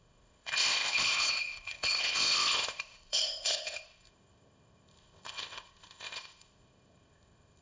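Ice cubes tipped from a glass beaker into a glass tumbler, clattering and clinking loudly against the glass for about three seconds, followed by two short, lighter clinks near the end.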